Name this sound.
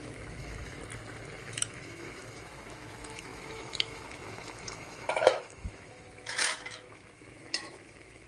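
cooking pot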